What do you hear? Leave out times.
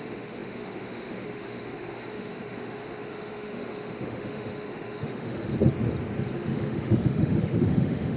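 Thunder from a nearby thunderstorm.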